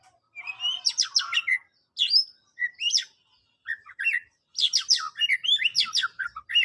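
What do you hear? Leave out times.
White-rumped shama (murai batu) singing loudly in rapid, varied phrases of whistles and harsh chattering notes.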